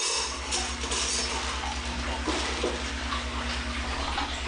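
A plastic bread bag crinkles in a few short bursts as slices are pulled out. Then come light taps and clinks as the slices are set down on a metal mesh air-fryer tray.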